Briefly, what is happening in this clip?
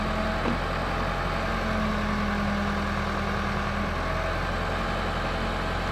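Case backhoe loader's diesel engine running steadily while the backhoe arm digs and swings sand.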